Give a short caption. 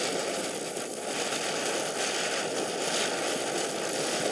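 Ground spinner firecracker (chakri) spinning and spraying sparks.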